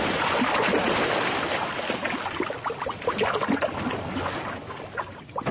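Water splashing and churning as a kingfisher plunges into shallow water after small fish, full of quick small splashes. It gradually dies down and cuts off near the end. Three brief high thin tones sound through the middle.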